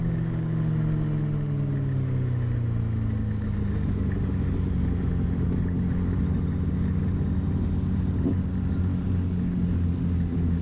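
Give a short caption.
Motorcycle engine revving up and down as the bike rides.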